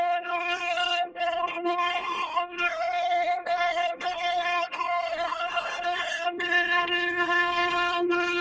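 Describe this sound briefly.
Six high-speed router spindles of a multi-head CNC relief carving machine whining at a constant pitch as they cut wooden panels.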